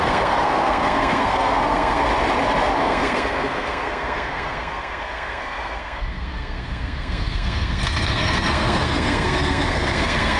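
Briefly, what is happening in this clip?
Passenger coaches rolling past on the track, a steady rumble of wheels on rail.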